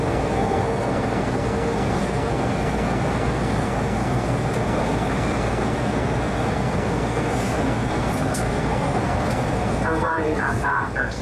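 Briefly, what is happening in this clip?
Bombardier T1 subway train running through a tunnel, heard from inside the car: a steady loud rumble of wheels on track.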